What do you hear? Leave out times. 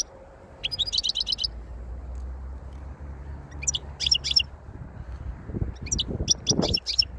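European goldfinch singing.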